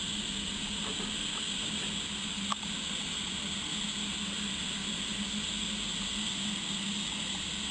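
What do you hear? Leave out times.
BR Standard Class 9F steam locomotive 92203 'Black Prince' standing with steam escaping in a loud, steady hiss over a low steady drone.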